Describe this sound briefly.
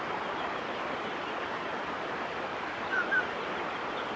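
Steady rushing background noise.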